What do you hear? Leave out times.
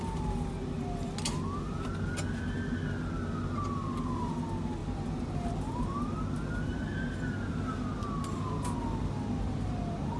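Fire engine's siren wailing from inside the cab over steady engine and road rumble. Each cycle rises quickly.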